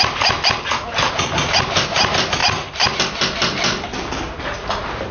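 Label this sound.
airsoft gun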